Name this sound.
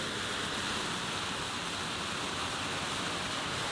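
fountain firework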